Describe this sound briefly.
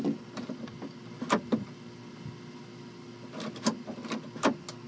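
Irregular clicks and light knocks from hands working a car door's handle linkage rod and plastic door parts, over a steady low hum.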